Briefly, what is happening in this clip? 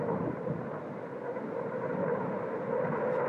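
Jet aircraft engine rumble with a steady drone, growing louder as the aircraft approaches.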